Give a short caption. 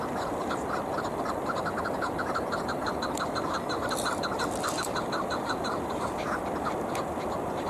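Chukar partridge calling.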